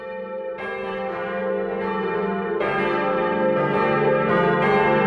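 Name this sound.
church bells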